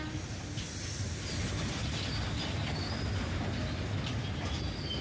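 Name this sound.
freight train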